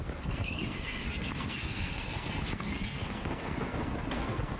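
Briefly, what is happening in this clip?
Electric go-kart driven at speed over a bumpy concrete floor: steady rumble and rattling of the chassis and tyres.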